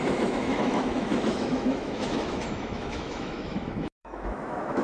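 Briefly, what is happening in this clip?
Tokaido Shinkansen N700-series high-speed train running past at speed: a long, steady rush of wheel-on-rail noise with a rapid clatter.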